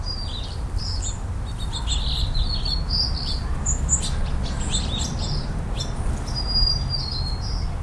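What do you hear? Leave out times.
Small songbirds chirping in short, high calls that come in clusters with quiet gaps between them, over a steady low rumble.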